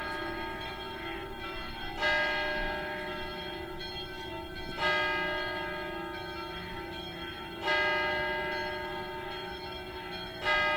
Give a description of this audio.
Sunday bells at a sportsground next to the Museggmauer in Luzern